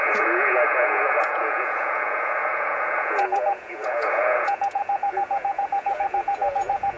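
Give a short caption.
Amateur radio receiver hiss with a faint, distant voice in the noise.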